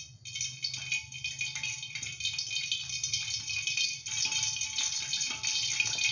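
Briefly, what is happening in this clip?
Food frying in hot oil in a wok on a gas stove, with a spatula stirring.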